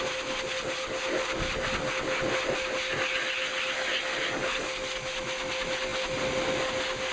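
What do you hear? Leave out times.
Blow dryer running steadily, a rush of air with a steady whine, blowing over a wet cocker spaniel's coat.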